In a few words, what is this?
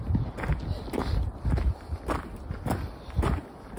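footsteps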